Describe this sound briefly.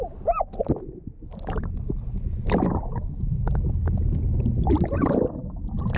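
Many short, high, rising yelps and squeals in quick runs, over a steady low rumble of water and wind on the microphone.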